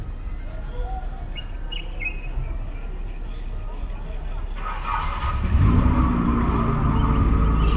world listening day, birds, truck, frogs, church, humans, plane